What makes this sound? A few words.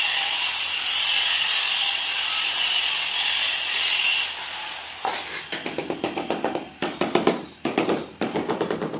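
mallet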